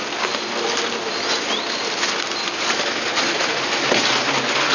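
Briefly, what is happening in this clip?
Light rain falling, a steady soft hiss, with scattered knocks and taps from walking and handling the phone.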